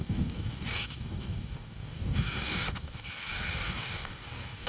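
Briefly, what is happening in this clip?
Footsteps crunching on a gravel track strewn with dry fallen leaves, in uneven crackling bursts with a few sharp clicks, over a low steady rumble of wind on the microphone.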